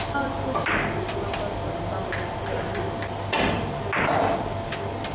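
Billiard balls knocking together on the table: a few sharp clacks, the strongest about half a second in and around three and a half seconds in, with lighter ticks between.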